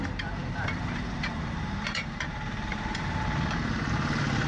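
Steel tyre levers clinking against the steel wheel rim as a 9.00-16 tyre is levered off its rim: a few sharp metal clinks, just after the start and around two seconds in. A steady low engine drone runs underneath.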